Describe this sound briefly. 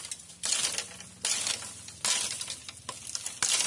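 Dry bamboo stalks and branches cracking and snapping and dry bamboo leaves crunching as a machete clears through a bamboo thicket.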